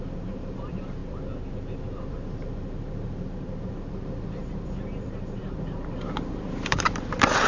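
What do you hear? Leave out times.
Steady low hum of an idling car engine.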